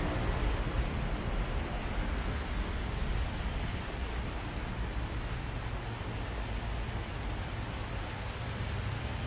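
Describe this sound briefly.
Road traffic on a wet road, heard from a moving bicycle: a steady hiss of tyres on the wet surface.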